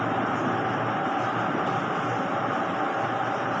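Steady, even background noise, a hiss-like rumble with no distinct events and no speech.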